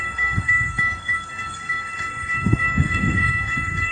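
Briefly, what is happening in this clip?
Railroad crossing warning bell ringing steadily at an even rhythm, over irregular low rumbling.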